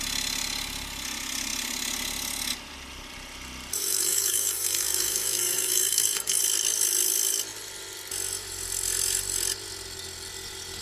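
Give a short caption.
Scroll saw running and cutting a small piece of thin wood with a paper pattern glued on; the hum and blade noise shift several times through the cut.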